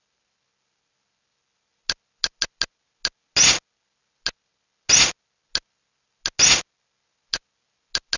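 Kodi's Confluence-skin interface sounds as the menus are navigated: silent for about two seconds, then a string of short, sharp navigation ticks as the cursor moves, with three longer hissy select sounds.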